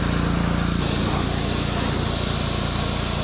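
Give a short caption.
Gas-engine pressure washer running steadily, with the hiss of its high-pressure spray blasting dirt off a fiberglass boat hull.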